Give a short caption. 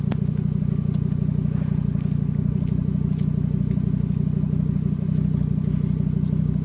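2011 Volkswagen Jetta Mk6's 2.5-litre inline-five with a loud aftermarket exhaust, heard at the tailpipe. It idles steadily on a cold start.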